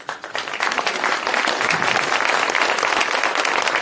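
Audience applauding: clapping starts just after the start, builds up over about the first second, then holds steady and dense.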